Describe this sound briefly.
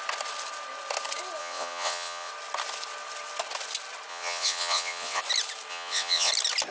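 Thin plastic food bags crinkling and rustling as bagged meat portions are handled and tied, with small clicks and taps on the counter.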